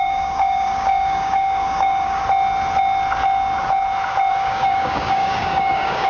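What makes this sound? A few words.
crossing bell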